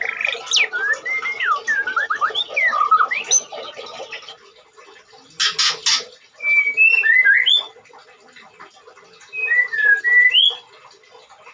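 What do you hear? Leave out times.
White-rumped shama (murai batu) singing while in moult.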